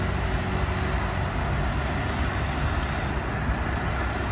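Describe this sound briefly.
City road traffic: cars passing through an intersection with a steady low rumble.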